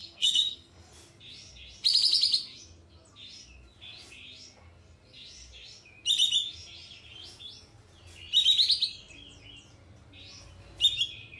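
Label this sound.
bulbul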